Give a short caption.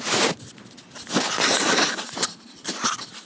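Scuffling and rustling of a cat wrestling with a hand on bedding, close to the microphone.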